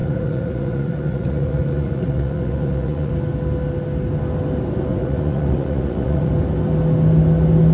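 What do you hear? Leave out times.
Cabin noise of a Boeing 737-700 heard from a seat over the wing, its CFM56-7B jet engines running at low power on the ground as a steady hum.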